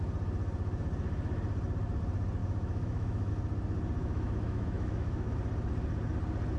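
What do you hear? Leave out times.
V/Line A class diesel-electric locomotive's EMD two-stroke V16 diesel engine running steadily under way, heard from inside the cab as a constant deep drone.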